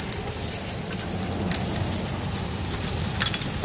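Thin plastic bag crinkling as small plastic dessert cups are packed into it, with a few short sharp clicks of the cups knocking together, over a steady low street hum.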